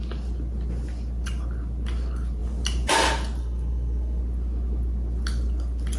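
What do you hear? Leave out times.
Small scattered clicks of hands picking at seafood-boil shells.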